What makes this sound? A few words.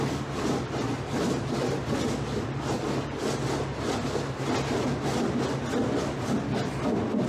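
paint rubbing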